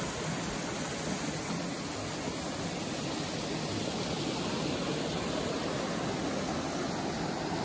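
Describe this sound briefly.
Steady rush of a small waterfall cascading over rock into the river.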